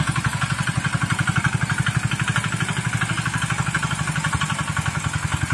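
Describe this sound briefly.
Field Marshal 5 hp single-cylinder diesel engine on a homemade walk-behind mini tractor, running steadily under load as it works the field with an even, fast chugging beat.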